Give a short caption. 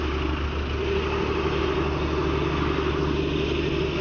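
Steady engine noise from slow-moving road traffic and a narrow-gauge diesel locomotive running beside the road, a continuous low rumble with no sudden events.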